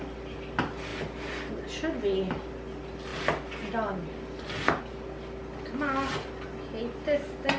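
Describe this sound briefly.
Chef's knife chopping bell peppers on a cutting board.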